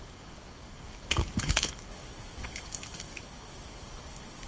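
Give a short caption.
Wet mud squelching and crackling as a red deer stag shifts its hooves in a mud wallow.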